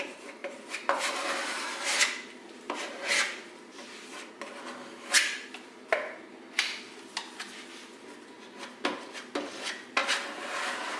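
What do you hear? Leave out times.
Hand sanding a wooden panel with a sheet of sandpaper: repeated rough back-and-forth rubbing strokes over a steady low hum.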